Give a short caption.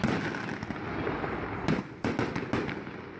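Fireworks display.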